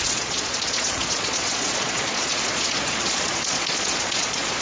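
Steady rain falling: an even hiss with many small ticks of individual drops striking close by.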